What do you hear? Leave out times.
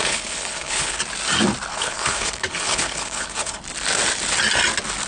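Clear plastic bag crinkling and rustling in irregular bursts as hands squeeze cooked rice out of it into bowls.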